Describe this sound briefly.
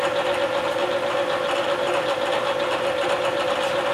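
Bridgeport vertical milling machine running.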